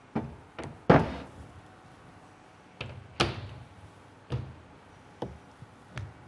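A series of knocks and clunks from a metal workpiece block and a large steel clamp being handled on a counter. The loudest, about a second in, rings briefly as the block is set down.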